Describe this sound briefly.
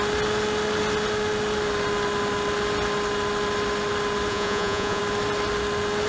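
Electric motor and propeller of an AXN Floater-Jet RC plane running steadily in flight, picked up by the onboard camera over a hiss of airflow.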